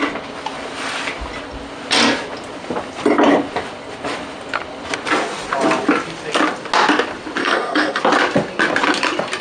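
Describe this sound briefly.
Ceramic mugs and plastic bottles being picked up and set down on a tiled countertop: irregular clinks, knocks and clatters.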